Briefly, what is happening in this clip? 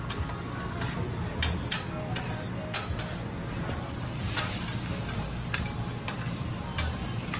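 Steel teppanyaki spatulas striking and scraping on a flat-top griddle as food is turned and chopped.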